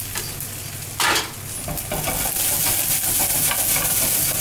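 Brussels sprouts frying and sizzling in a pan while being stirred, the sizzle growing stronger from about halfway through. One sharp knock of utensil on pan about a second in.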